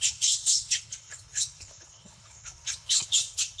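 A run of short, high-pitched animal squeaks, several a second, in two bursts: one over the first second and another about three seconds in.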